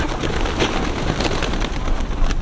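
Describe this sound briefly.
A large flock of laying hens clucking and squawking as they crowd around feed, many birds calling over each other.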